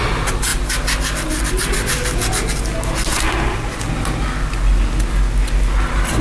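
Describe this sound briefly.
Kitchen knife shaving the skin off a raw chayote, a run of short, irregular scraping cuts.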